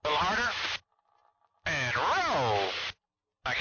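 Voices over an aircraft intercom, gated to silence between utterances: a short utterance near the start, then a drawn-out vocal sound that rises and falls in pitch, and more speech near the end.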